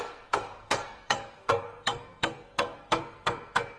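Rubber mallet tapping an aluminium bottom profile onto the edge of a toughened glass door panel: a steady run of about eleven blows, roughly three a second, each with a brief ring.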